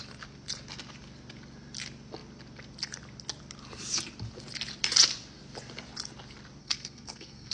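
Close-miked eating sounds: a man chewing chicken spaghetti and green beans, with many short wet mouth clicks and smacks. He takes a forkful of green beans about three and a half seconds in, and the loudest chewing comes just after.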